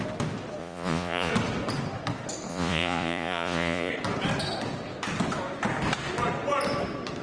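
Basketballs bouncing on a hardwood gym floor, a run of repeated short thuds in a large gym, with voices in the background.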